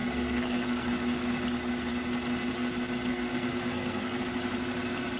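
Food processor running steadily on low with a constant hum, its S blade chopping pine nuts and garlic.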